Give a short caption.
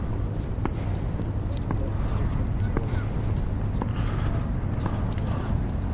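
Insects chirring steadily in a high, pulsing drone, with a few faint footstep ticks on pavement.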